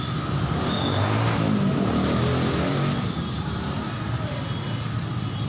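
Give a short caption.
Street traffic of motorbikes and cars running steadily.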